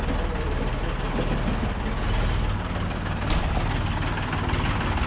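Ford 3600 tractor's three-cylinder diesel engine running steadily.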